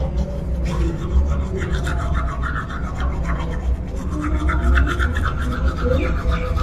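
Manual toothbrush scrubbing teeth in quick, rhythmic back-and-forth strokes, starting about half a second in, over a low steady hum.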